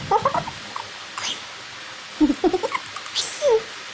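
A woman's stifled laughter behind her hand, in several short choppy bursts: about half a second in, and again in a longer run near the end.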